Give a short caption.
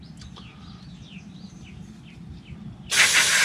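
Aerosol brake cleaner spraying with a steady hiss in two long sprays.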